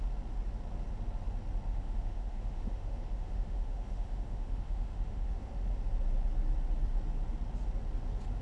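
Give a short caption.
Steady low rumble of a car heard inside its cabin.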